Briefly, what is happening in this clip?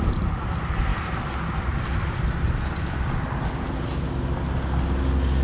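Steady rumble of passing motor traffic mixed with wind on the microphone.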